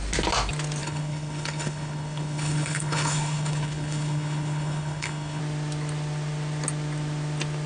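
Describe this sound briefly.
Small hand tools and a soldering iron clicking and tapping on the metal tags of a vintage amplifier's transformer voltage selector.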